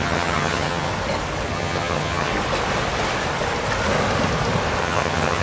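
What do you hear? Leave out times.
Steady seaside wash of small waves, with wind buffeting the microphone.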